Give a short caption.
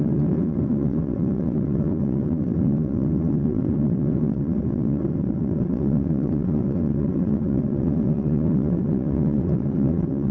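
Steady cabin noise inside a Boeing 737-800 rolling on the ground: a loud, even rumble from its CFM56-7B jet engines at low thrust, with no rise in pitch.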